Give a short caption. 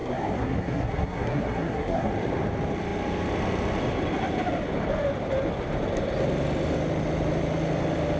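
Go-kart engine running hard.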